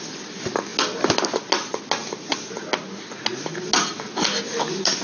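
Baby smacking his lips while chewing mashed banana: a run of short wet clicks, roughly two a second, the loudest about three and a half seconds in.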